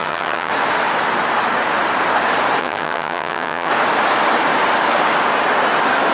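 Steady street traffic noise, an even hiss of passing cars with no distinct event, growing slightly louder about half a second in.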